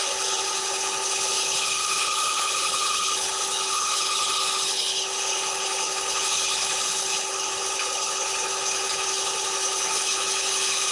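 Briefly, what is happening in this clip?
Bandsaw running and cutting through the ends of curved wooden pieces: a steady motor hum with a high hissing whine, its pitch dipping slightly now and then as the blade bites.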